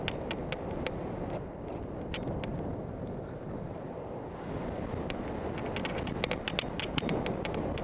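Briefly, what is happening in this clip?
Wind rushing over a helmet-mounted camera's microphone while skiing downhill.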